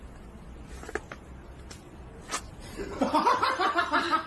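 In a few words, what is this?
laughter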